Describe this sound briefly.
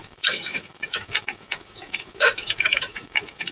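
Gray squirrel chewing food right at the microphone: irregular sharp clicks coming in small clusters.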